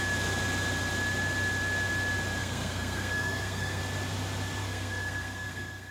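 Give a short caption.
An SUV's engine cranked and started.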